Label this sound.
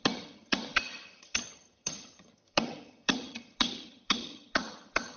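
hammer and anvil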